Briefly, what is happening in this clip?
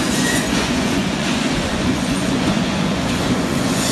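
Freight train of loaded car-carrier wagons rolling past: a steady rumble of steel wheels on the rails.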